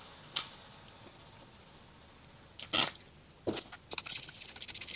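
Small clicks and scrapes of a screwdriver and hard plastic parts as screws are tightened into the ignition coil on a Toyota distributor: one click about half a second in, a louder short scrape about two and a half seconds in, then a run of light ticks.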